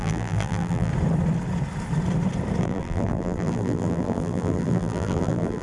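Motorcycle engine running steadily while being ridden, a continuous low hum mixed with road noise.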